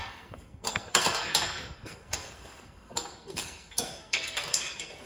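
Irregular small clicks and taps of a big GT wing's mounting hardware being handled and adjusted by hand on a car's boot lid, about two or three a second.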